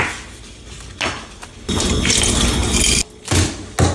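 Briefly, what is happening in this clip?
Limes being handled on a wooden cutting board: about six sharp knocks against the board.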